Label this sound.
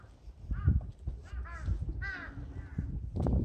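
crow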